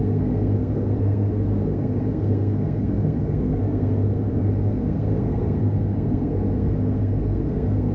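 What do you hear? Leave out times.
Bombardier Dash 8 Q200 turboprop engine and propeller running at a steady low power setting as the aircraft taxis, heard from inside the cabin beside the engine: an even drone with a strong low hum that does not rise or fall.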